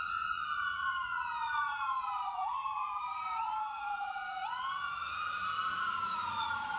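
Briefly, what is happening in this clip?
Several emergency sirens from a fire engine and ambulances responding together, wailing at once.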